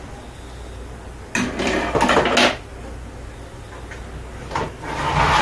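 Plastic parts knocking and scraping as a 3D-printed hive entrance piece is pushed into place on the hive body. A burst of rubbing ends in a sharp click about two seconds in, and a shorter click and a scrape come near the end.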